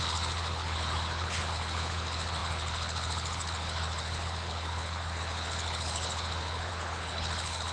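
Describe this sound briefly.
John Deere 4010 tractor's six-cylinder engine working under load while pulling a chisel plow: a steady low drone that slowly fades as the tractor moves away.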